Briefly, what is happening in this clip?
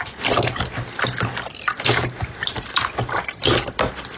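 Clear, water-like jelly slime being squeezed and pressed by hand: a dense, irregular run of wet squelches, pops and crackles.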